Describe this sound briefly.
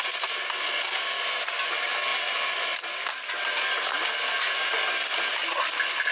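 Steady hiss with frequent sharp clicks and taps as steel pieces are tack-welded and handled on a stainless steel table frame.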